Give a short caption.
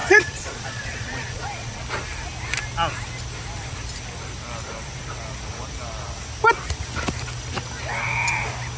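A dog barking.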